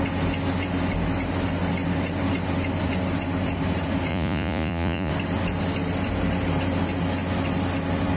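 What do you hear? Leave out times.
Mobile rail flash butt welding machine running steadily.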